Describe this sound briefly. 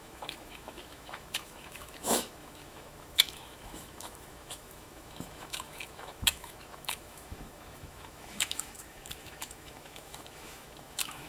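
Close-miked chewing of homemade ground-beef meatballs in sauce: faint wet mouth clicks and smacks, scattered and irregular.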